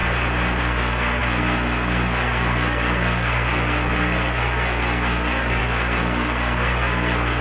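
Steady hiss and low hum of an open air-to-ground radio downlink, with a faint low tone that breaks in and out.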